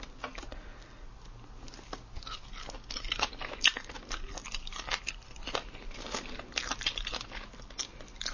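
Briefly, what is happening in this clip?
Close-miked eating sounds: dense small clicks and crackles of a toothpick picking meat out of sauced snail shells and of the shells knocking together, with some chewing.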